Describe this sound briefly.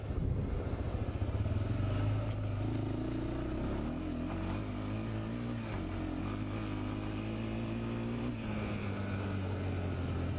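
Honda 400EX ATV's single-cylinder four-stroke engine running as it is ridden.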